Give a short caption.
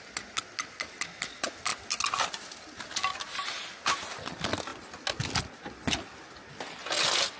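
Sharp wooden knocks and cracks of cut lumber blocks being split into kindling with a blade struck through the wood.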